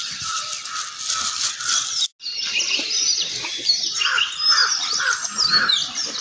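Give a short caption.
Many small birds chirping and twittering, with repeated trills. Scattered clicks and a few short, low thuds come through now and then.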